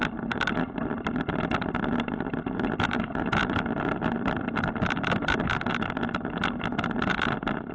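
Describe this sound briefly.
Mountain bike ridden fast along a forest dirt trail, heard from a camera carried on the bike or rider: a loud, steady rush of wind and rolling noise with frequent knocks and rattles as the bike jolts over bumps.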